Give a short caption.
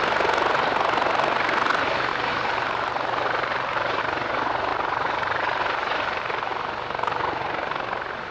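Helibras HM-1 Panthera twin-turbine military helicopter hovering low, its main rotor, fenestron tail and turbines running loud and steady with a constant whine.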